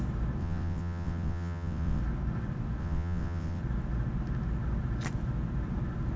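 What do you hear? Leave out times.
Steady low hum of kitchen room tone.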